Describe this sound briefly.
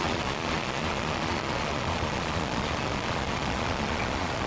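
Steady hum of city road traffic, heard from high above, with no single vehicle standing out.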